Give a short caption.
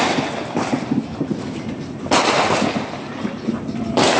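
Fireworks going off.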